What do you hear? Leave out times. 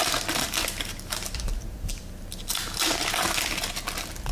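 Foil wrapper of a trading-card pack crinkling and tearing as it is opened and handled, in about four short bursts.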